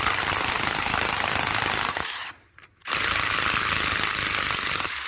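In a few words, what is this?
impact wrench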